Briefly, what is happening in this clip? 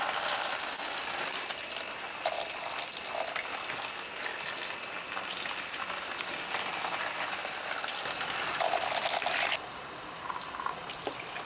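Wine trickling and dripping from a soaked plaster-bandage sculpture into a plaster goblet: a steady fizzing, crackling patter of liquid with many small drop ticks.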